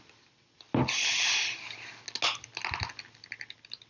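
Scissor blades cutting and prying at the metal casing of a Duracell battery: a sharp snap about a second in followed by a short scrape, another snap about halfway through, then a few faint clicks.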